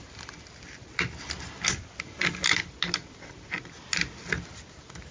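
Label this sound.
ratchet wrench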